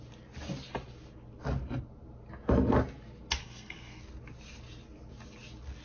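Knocks and bumps of gloved hands and a wooden rolling pin working bread dough on a cutting board: a few scattered knocks, the loudest pair about two and a half seconds in, then quiet rolling.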